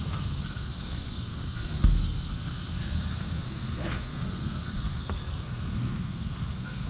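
Outdoor ambience: wind rumbling against the microphone under a steady high hiss of insects, with one low thud about one and a half seconds in.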